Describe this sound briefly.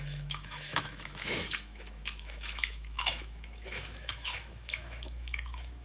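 Close-miked eating sounds: a man chewing mouthfuls of soft rice-and-lentil khichri, with irregular wet mouth clicks and smacks and scattered crisp crunches.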